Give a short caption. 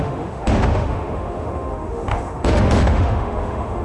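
Aerial firework shells bursting.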